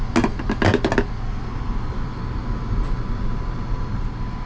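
A handful of sharp plastic clicks and rattles in the first second or so as a pull-out black plastic ashtray is handled, over the steady hum and rumble of the Sunrise Seto sleeper train running, heard inside the compartment, with a faint steady whine.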